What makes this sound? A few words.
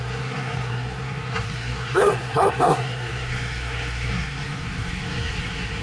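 dog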